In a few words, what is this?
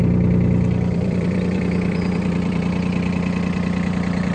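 tractor engine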